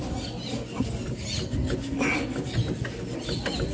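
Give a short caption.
Hand tools and metal parts knocking, clicking and scraping as the alternator is being unbolted and worked loose from the engine.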